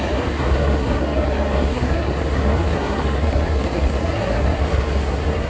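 Steady low rumble of background noise, with no single event standing out.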